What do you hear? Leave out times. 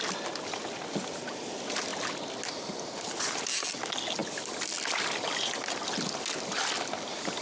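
Sea water sloshing and lapping against a kayak's hull, with scattered knocks and splashes.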